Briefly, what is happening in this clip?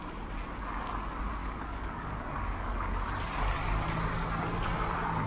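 Road traffic: a motor vehicle passing.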